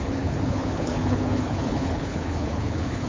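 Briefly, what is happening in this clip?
Steady low electrical and mechanical hum of a tram standing at the stop, its tone holding level throughout.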